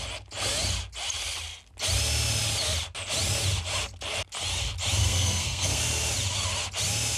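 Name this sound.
cordless drill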